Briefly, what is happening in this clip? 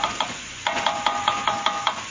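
Metal spatula knocking and scraping against a metal wok while stirring chili spice paste frying in oil, over a steady sizzle.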